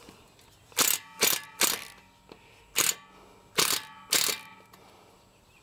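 Cordless driver run in six short, loud bursts, driving a Tapcon masonry screw home into brick, with a metallic ring on each burst.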